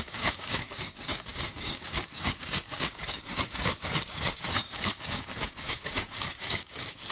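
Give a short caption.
Metal crown bottle caps shaken together, rattling steadily as a dense run of clinking clicks.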